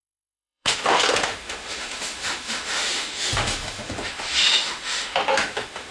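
Dead silence for about the first second, then handling sounds of a monitor being set up: irregular clicks, taps and rustling as cables are worked behind the screen, with a dull thump about three and a half seconds in.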